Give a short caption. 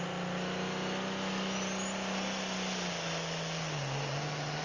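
International pulling tractor's turbocharged diesel engine at full power, pulling a weight sled in a Super Pro Farm class pull.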